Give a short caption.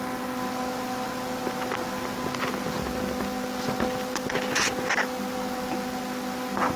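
Steady electrical mains-type hum, one low tone with evenly spaced overtones.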